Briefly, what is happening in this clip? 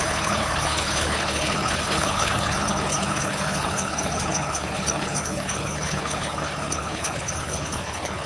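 Diesel engines of a JCB 3DX backhoe loader and a John Deere tractor running as the two machines drive slowly past. The engine note is steady, and its pitch shifts a few times as they move off.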